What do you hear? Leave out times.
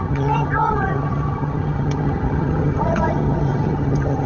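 Steady road noise inside a moving car.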